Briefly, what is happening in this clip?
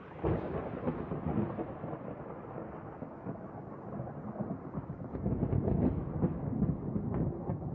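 Thunder.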